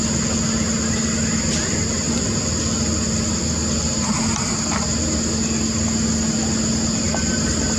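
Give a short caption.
Steady drone of forest insects, with a low hum beneath and a few single sharp clicks.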